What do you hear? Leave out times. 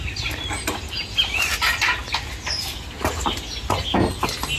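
A horse's hooves clop and knock irregularly on concrete and the wooden stall as it is led in by the halter.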